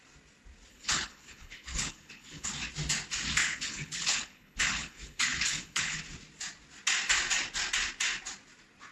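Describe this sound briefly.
Facade roller on a telescopic pole rolling joint compound over taped drywall ceiling joints.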